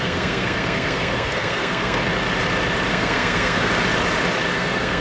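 Steady engine hum of idling emergency vehicles at the scene, with a thin steady whine above it.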